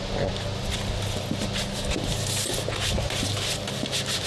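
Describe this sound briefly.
A Toyota Tacoma's front wheel and tyre being worked loose and pulled off the hub by hand.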